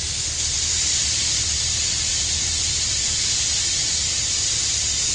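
Light aircraft's piston engine and the rush of air heard inside the cockpit: a steady low drone under a loud, even hiss, as the plane approaches a runway.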